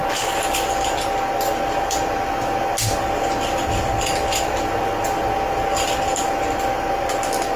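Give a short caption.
Irregular sharp plastic clicks and snaps as a small hand tool picks and pries at a 3D-printed plastic ball bearing, about a dozen over the stretch.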